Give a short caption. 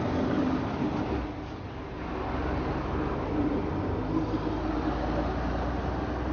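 Articulated truck driving, its engine and tyre noise heard from inside the cab as a steady drone with a faint wavering hum.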